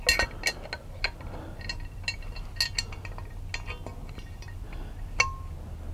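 Scattered light clicks and metallic clinks as a caster wheel is handled and fitted into its grey metal bracket, with one short ringing clink about five seconds in.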